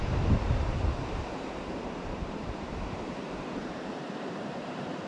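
Shallow river water rushing over a stony bed, a steady even hiss. Low buffeting on the microphone at the start dies away after about a second and a half.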